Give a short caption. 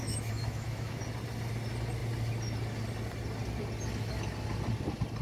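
Dump truck's diesel engine running with a steady low hum while the raised bed tips out a load of rock and soil. Two sharp knocks cut through.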